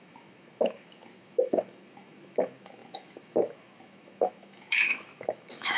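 Swallowing gulps while drinking a glass of iced Sprite, about one gulp a second, six or so in a row. A brief breathy rush follows near the end as the glass comes away from the mouth.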